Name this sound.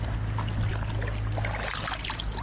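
fishing reel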